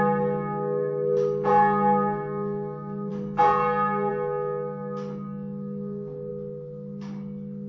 essen, old catholic church, bells
The new bells of the old catholic church also known as Friedenskirche recorded directly in the bell tower.
Projekt - Klangpromenade Essen - topographic field recordings and social ambiences